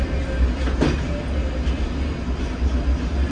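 Steady low rumble of background room noise, with one faint knock about half a second in.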